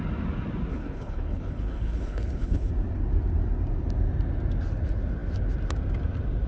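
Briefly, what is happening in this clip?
Car driving along a road, heard from inside the cabin.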